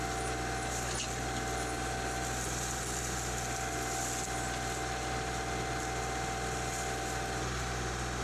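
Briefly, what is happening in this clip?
Kubota L3901 tractor's three-cylinder diesel engine running steadily under load while its backhoe digs a trench.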